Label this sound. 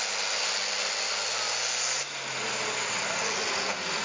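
tractor engine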